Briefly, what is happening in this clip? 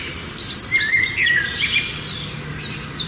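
Several small birds chirping and calling throughout, in quick runs of short notes and a few longer whistles, over a steady low rumble.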